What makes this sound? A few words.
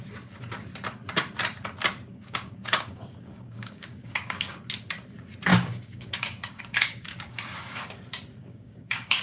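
pot and spoon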